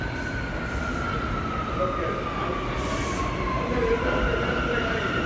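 R179 subway train arriving into an underground station: a steady rumble with a whine that slowly falls in pitch as it comes in, then a higher steady tone near the end, with a few brief hisses.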